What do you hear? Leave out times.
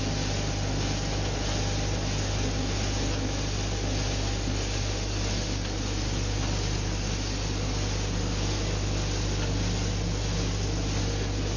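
Z-type bucket elevator running, a steady low machine hum under a dense hiss and rattle of seeds pouring off the feed chute into the climbing buckets.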